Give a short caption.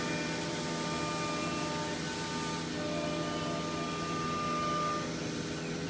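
CNC router spindle running and carving MDF door panels, a steady machine hum made of several tones.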